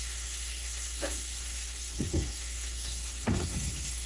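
Diced onions and green peppers sizzling steadily in a hot skillet. A few short knocks sound over the sizzle, the loudest about three and a half seconds in.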